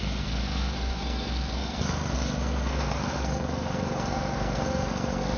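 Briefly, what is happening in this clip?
Motorized sugarcane juicer running steadily, its rollers crushing sugarcane stalks as they are fed through, with a constant low mechanical hum.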